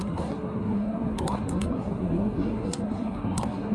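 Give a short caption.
Scattered, irregular clicks of a laptop keyboard and computer mouse over a steady low room hum.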